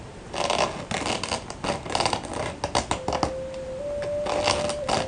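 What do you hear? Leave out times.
Plastic snack bag crinkling and rustling close to the microphone as it is handled, in irregular bursts with short quieter gaps. A faint simple tune of single held notes plays underneath in several short phrases.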